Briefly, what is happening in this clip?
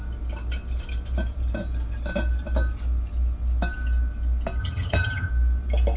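Wine glugging and splashing as it is poured from a glass bottle into a narrow-necked stainless-steel insulated bottle.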